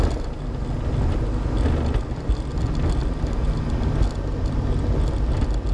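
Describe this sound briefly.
Cockpit noise of a Diamond DA40 just after landing: a steady low rumble from the engine at low power.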